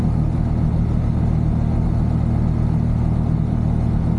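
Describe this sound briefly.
Motorcycle engine running steadily while cruising, an even low drone that holds the same pitch throughout.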